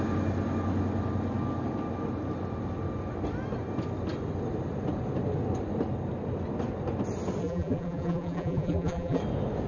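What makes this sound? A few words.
train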